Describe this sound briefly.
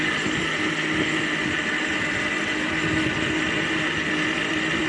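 Ricco 1000-watt mixer grinder running at speed, grinding raw rice into fine powder in its stainless-steel jar: a steady, smooth whir that holds without a break.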